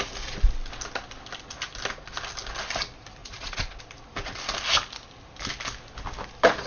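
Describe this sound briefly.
Crinkling and crackling of packaging as a 2019-20 Panini Prizm basketball card box is opened and its foil packs are handled, ending with a pack wrapper being torn open. The crackles come in irregular clusters.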